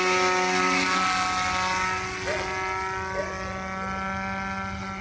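Electric motor and propeller of a foamboard flying-wing model plane running at full throttle: a steady buzzing whine that fades gradually as the plane flies away.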